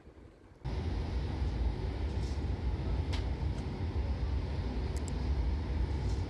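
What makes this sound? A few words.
bread oven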